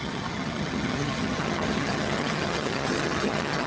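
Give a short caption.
Class 108 diesel mechanical multiple unit passing close by, its diesel engines running and its wheels running on the rails.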